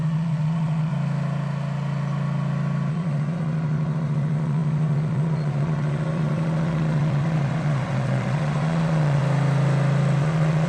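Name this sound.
mower engine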